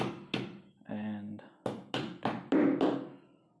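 A hammer striking a short PVC spacer pipe to drive a PVC sleeve into the centre hole of a cast cement weight plate: about seven sharp knocks, two early and then a quicker run of five in the second half. The last blows come as the sleeve is driven all the way in.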